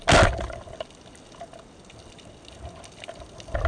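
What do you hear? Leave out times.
A roller-head speargun firing underwater.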